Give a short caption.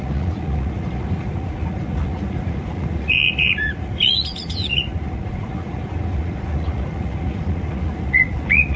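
Orange-headed thrush calling in short spells.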